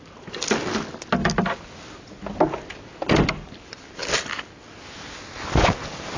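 A run of knocks and clunks as kit is handled at a vehicle, about eight in all, the two loudest about halfway through and again near the end.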